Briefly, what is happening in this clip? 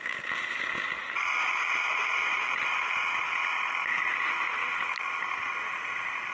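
Sounds picked up by a camera submerged in a flooded gravel pit.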